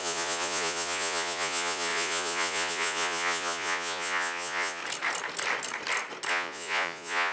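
Game-show prize wheel spinning, its pointer flapper clicking against the pegs in a rapid run of ticks that gradually slows as the wheel loses speed.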